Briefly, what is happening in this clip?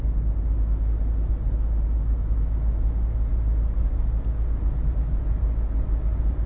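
Mercedes-Benz 190D 2.5 Turbo's OM602 five-cylinder turbodiesel running under way as the car drives, heard from inside the cabin with low road rumble.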